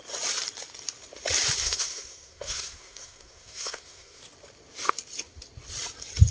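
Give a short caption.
Footsteps crunching and rustling through dry fallen leaves and long grass in an irregular walking rhythm, with a couple of heavier thuds.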